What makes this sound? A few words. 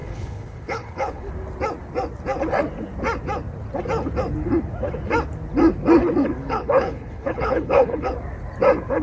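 dog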